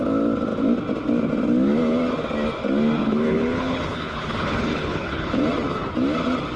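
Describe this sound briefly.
Dirt bike engine running hard, its revs rising and falling over and over as the throttle is worked along a rough trail.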